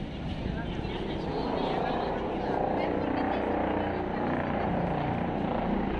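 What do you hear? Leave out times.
Busy city street sound: motor traffic passing close, cars and a city bus among it, under the voices of people walking by.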